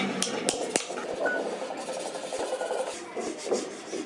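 Rubbing and scraping on wood, with a few sharp clicks in the first second.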